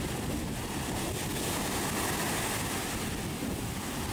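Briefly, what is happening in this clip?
Small ocean waves breaking and washing up a sandy shore.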